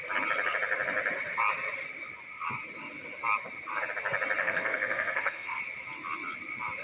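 Frogs calling at night: two long, rapid pulsed trills and short croaks repeating about once a second, over a steady high-pitched insect trill.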